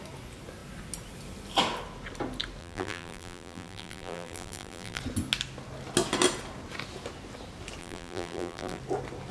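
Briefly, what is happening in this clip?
Irregular light clinks and taps of chopsticks and fingers against ceramic plates and bowls as food is picked up and rolled at the table.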